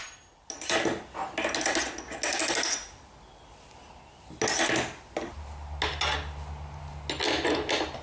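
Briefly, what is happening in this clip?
Irregular metallic clinks and clatter of steel router-bit parts (slot-cutter arbors, bearings, nuts) being picked up and set down, some in quick little runs.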